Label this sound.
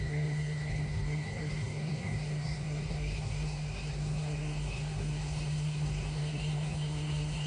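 washing machine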